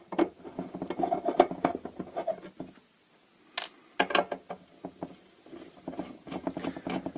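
Fingers tapping, scratching and working at the lid of an LED floodlight's driver compartment, with small screws set down on the bench: a run of light clicks and scrapes that stops for about a second around three seconds in, then starts again.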